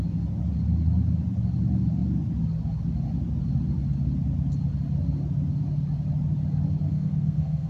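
Low, steady rumble with an engine-like hum, such as distant motor traffic.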